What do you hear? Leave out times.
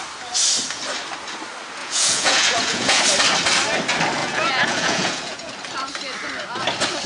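Steam road roller running as it crawls across a small bridge towing a wooden living van.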